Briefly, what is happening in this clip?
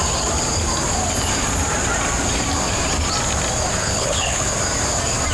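Crickets chirping in a steady high-pitched drone, over a faint low rumble of outdoor background noise.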